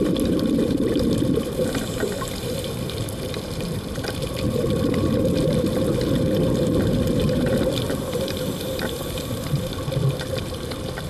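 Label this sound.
scuba bubbles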